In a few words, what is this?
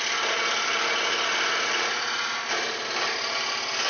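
scroll saw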